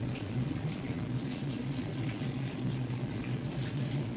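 Kitchen tap running steadily into a stainless steel sink, the stream splashing over hands being rubbed together under it.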